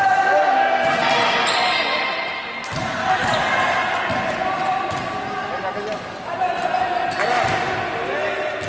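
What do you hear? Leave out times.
Basketball bouncing on a sports-hall floor during play, with shoes squeaking in short high chirps and players' voices calling out.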